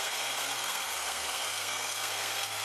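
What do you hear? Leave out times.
Stihl MSE 140 C electric chainsaw running at full speed and cutting through the trunk of a freshly felled Christmas tree, a steady buzzing cut with a high whine.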